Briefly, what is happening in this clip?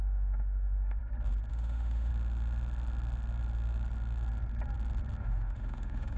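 Yamaha Grizzly ATV's single-cylinder engine running steadily under way at a cruising pace.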